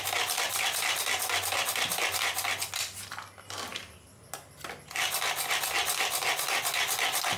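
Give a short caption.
Food processor chopping peeled garlic and onion: a fast, rattling clatter in two long runs.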